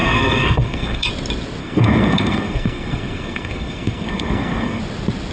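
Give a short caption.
Scuba diver breathing underwater through a regulator.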